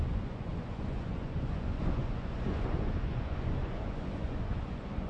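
Strong wind buffeting the microphone over the steady wash of surf breaking against the rocky shore, loud throughout.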